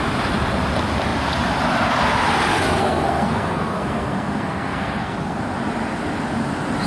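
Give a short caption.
Road traffic: cars driving past one after another over the crossing, each one rising and fading as it passes, about four in all, with a light steady rush between them.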